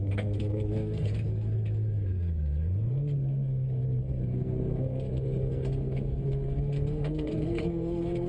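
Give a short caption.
Subaru rally car's engine heard from inside the cabin, running at a steady pitch.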